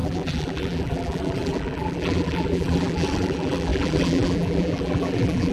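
Coin-operated kiddie ride train running on its small steel track: a steady rumble of wheels, with a few clicks. A faint tune plays over it.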